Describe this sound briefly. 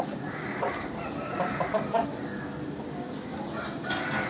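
Aseel roosters clucking, with crowing now and then.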